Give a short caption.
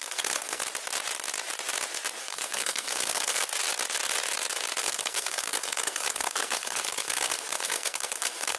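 Shogun SF895 Pop Corn Fountain, a ground fountain firework, burning with a steady hiss and dense, constant popping and crackling as its small stars burst.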